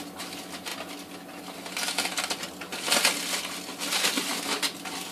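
Aluminium foil crinkling and crackling as a foil-wrapped parcel is unwrapped by hand, quieter at first and louder in uneven clusters from about two seconds in.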